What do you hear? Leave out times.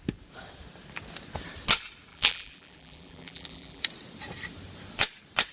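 A chopping blade striking into the edge of a split softwood block, splitting pieces off it: about fifteen sharp wooden chops at uneven intervals, some in quick pairs.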